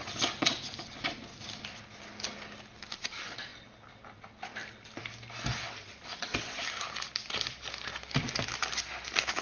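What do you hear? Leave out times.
Clear plastic packaging bags crinkling and crackling as they are handled and opened, in irregular flurries with sharp clicks and brief lulls.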